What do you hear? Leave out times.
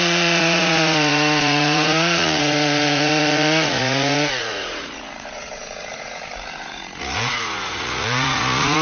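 Stihl two-stroke chainsaw cutting maple logs.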